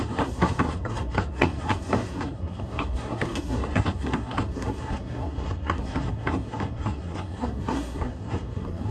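A dog chewing, a run of irregular short clicks and smacks, several a second.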